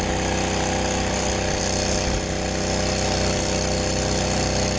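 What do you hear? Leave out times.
Brush fire truck's engine and water pump running steadily at one unchanging pitch while the hose sprays water, with a hiss over the engine drone.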